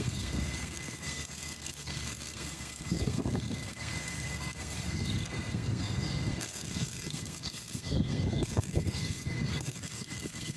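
Stick welding: the electrode's arc crackling and hissing steadily, with sparks flying, over a low rumble that swells and fades every few seconds.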